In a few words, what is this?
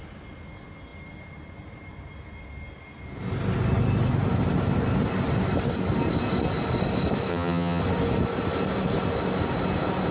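diesel locomotive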